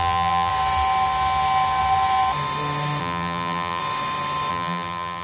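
Spindle of a DIY CNC router with a 2.2 kW spindle, spinning a 4 mm carbide end mill at about 9300 rpm on a light finishing pass in steel: a steady electric whine made of several held tones. About two seconds in, the tones shift to a lower set and the sound grows quieter toward the end.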